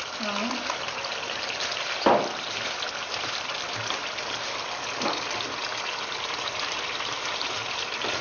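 Chicken masala frying in a steel pot with a steady sizzle while green herb paste is scraped in with a metal spatula. A sharp knock against the pot comes about two seconds in, and a lighter one about five seconds in.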